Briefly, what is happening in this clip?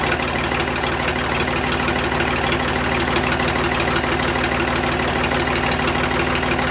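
Ford 555 backhoe's three-cylinder diesel engine running steadily, with no exhaust pipe fitted, so the raw exhaust blows straight out. The valves have just been re-lashed, and the valve train sounds good to the owner.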